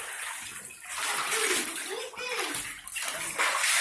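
Pool water splashing and sloshing continuously as a child paddles through it in an inflatable swim vest.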